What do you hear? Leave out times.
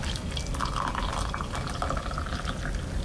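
Hot water poured from an electric kettle into ceramic mugs holding tea bags: a steady trickling splash as each mug fills.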